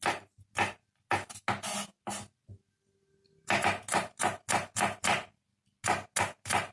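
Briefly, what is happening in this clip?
Kitchen knife chopping shallots and garlic on a wooden cutting board.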